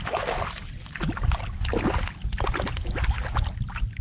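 Hooked sharpnose shark thrashing and splashing at the surface beside a kayak as it is reeled in, in irregular splashes with the loudest one near the end.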